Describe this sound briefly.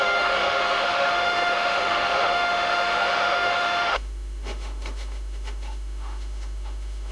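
Milling machine running steadily with a whine while a 2.5 mm end mill cuts a 1.5 mm-deep slot in a small metal bracket.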